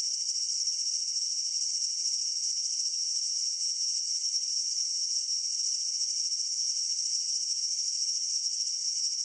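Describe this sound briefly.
Japanese kutsuwamushi katydid (Mecopoda niponensis) stridulating with its raised forewings: a loud, unbroken, high-pitched rasping buzz.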